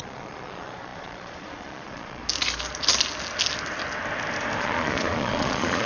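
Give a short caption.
Two-wheel self-balancing scooter's wheels rolling over broken glass shards, crunching and crackling them into many sharp clicks.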